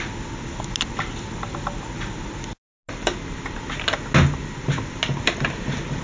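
Hard plastic toy tram being handled and turned over in the hand: scattered light clicks and taps, with a louder knock about four seconds in. The sound cuts out completely for a moment just before the middle.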